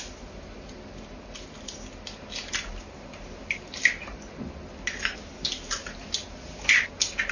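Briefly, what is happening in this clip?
Eggs being cracked into a plastic mixing bowl: sharp taps of the shells on the bowl and the crackle of shells being pulled apart.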